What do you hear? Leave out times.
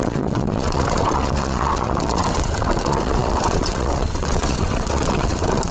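Mountain bike riding down a dry, dusty dirt trail: steady tyre noise on the dirt, with the bike rattling and knocking over the bumps and wind on the camera microphone.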